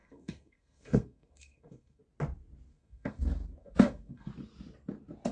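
Fingers picking and scratching at the flaps of a cardboard box, with scattered short taps, scrapes and knocks as the box is handled and worked open.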